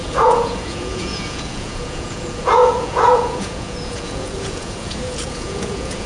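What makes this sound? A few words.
dove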